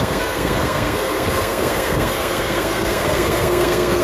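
Kubota M6040 tractor's diesel engine running steadily under load, pulling a disc plough through dry soil.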